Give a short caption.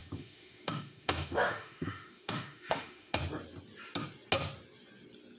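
Hammer blows on metal: about a dozen sharp, irregular strikes, each with a short ring.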